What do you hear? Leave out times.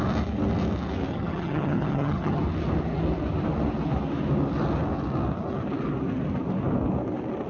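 Fighter jet's engines passing overhead.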